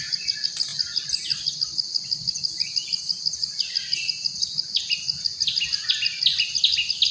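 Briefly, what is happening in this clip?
A high, steady insect buzz that pulses rapidly and evenly, with many birds chirping and calling over it throughout.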